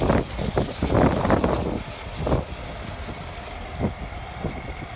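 Wind buffeting the microphone in heavy gusts, easing after about two seconds to a steadier low rumble with a faint hum.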